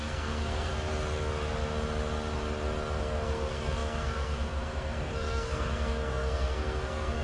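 Steady mechanical hum holding a constant pitch, over a low rumble.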